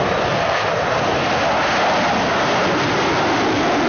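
Jet engines of four F-16 Fighting Falcons flying by in formation: a loud, steady rushing noise.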